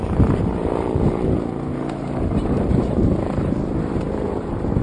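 A motor's steady drone: a low hum with several even overtones, with uneven low rumble over it.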